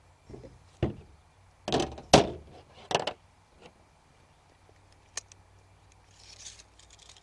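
Knocks and clatters of tools handled on a plastic folding table: an old steel framing square lifted off a wooden board and set aside, then a tape measure picked up. The loudest knock comes a little over two seconds in, with a sharp single click past five seconds.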